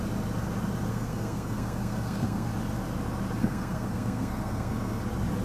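A 2012 Ford Focus engine idling steadily, heard from inside the cabin.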